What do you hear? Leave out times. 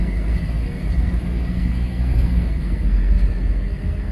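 City bus heard from inside the passenger saloon while driving: a steady low engine rumble.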